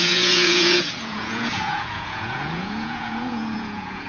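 BMW 3 Series drift car sliding sideways: tyres screeching with the engine held at steady high revs, then about a second in the tyre noise drops and the engine note dips, climbs again and eases off as the throttle is worked through the slide.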